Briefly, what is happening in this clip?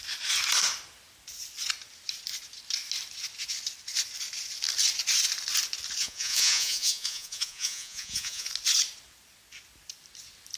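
Stiff cardstock pages and a pull-out paper flap of a handmade scrapbook album rustling and scraping as they are handled.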